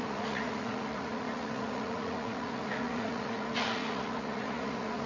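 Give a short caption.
A steady mechanical hum, with a few faint soft clicks.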